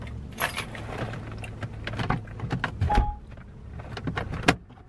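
Rustling, clicks and knocks inside a car over the low hum of the idling engine, with a heavy thump about three seconds in, a short beep just after it, and a sharp click near the end.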